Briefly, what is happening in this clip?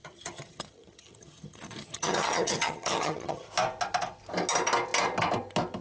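Rapid ratchet clicking from a hand tool turning a fixing on a boiler casing, in runs.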